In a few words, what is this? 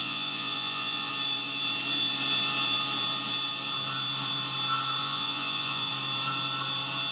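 CNC mill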